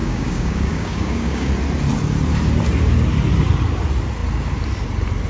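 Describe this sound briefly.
Light city street traffic: car engines and tyres on the road.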